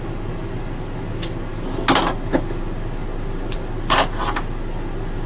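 A steady low hum, with two short clacks about two and four seconds in and a few faint ticks.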